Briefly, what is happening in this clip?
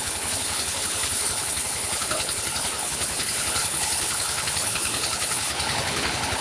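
Diesel engine running steadily to drive a sawmill bandsaw.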